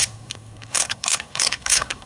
Sound effects > Other mechanisms, engines, machines
Olympus XA shutter click. Recorded with iPad voice recorder app